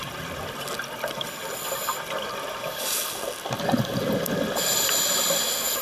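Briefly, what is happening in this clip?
Scuba diver breathing through a regulator underwater.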